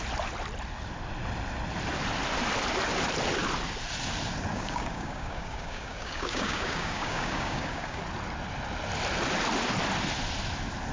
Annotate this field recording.
recording morning sea just right at the sea:)